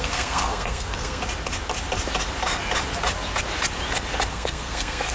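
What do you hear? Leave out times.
Irregular light ticks and scrapes of a hand tool worked against washi paper pasted on a lacquered vessel, over a low steady hum.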